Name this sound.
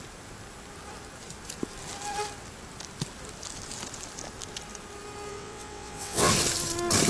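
fly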